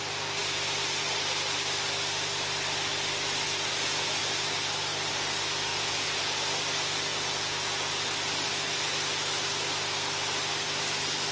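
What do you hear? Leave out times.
Pressure washer spraying water onto a soapy rug: a steady hiss of spray over the hum of the pump.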